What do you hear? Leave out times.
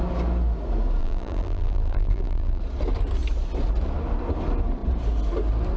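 Diesel engine of a Chinese front loader running under way, heard from the cab, with a few sharp knocks and clanks from the machine.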